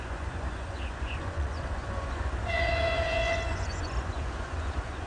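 Air horn of a TE33AC diesel locomotive sounding one blast of a little over a second, several tones at once, about halfway through, over a low steady rumble.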